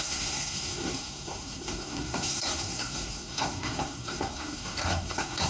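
Butter-and-flour roux being toasted in a stainless steel saucepan, stirred and scraped with a silicone whisk, with a quiet sizzle and the whisk clicking against the pan a few times.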